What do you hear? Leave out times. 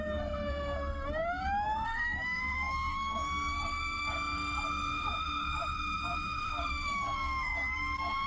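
Pierce fire truck's sirens on an emergency response.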